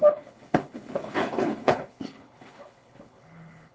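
Handling noise from a smartphone held in the hand: a few knocks and clicks with rustling in the first two seconds. Near the end comes a short low buzz of about half a second, as the Moto G4 vibrates on finishing shutting down.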